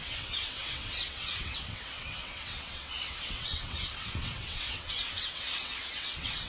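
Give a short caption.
A large flock of rose-ringed parakeets screeching continuously, many shrill calls overlapping into one dense chatter.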